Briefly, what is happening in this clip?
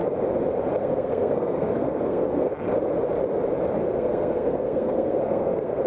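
Raptor 1600 RC plane in flight, heard from its onboard GoPro: a steady rushing drone of airflow mixed with the electric motor and propeller.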